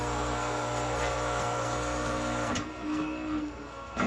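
Philips EP2221 automatic coffee machine running its pump with a steady hum that stops about three seconds in, which the repairer puts down to the flowmeter having no water in it yet. A brief click near the end.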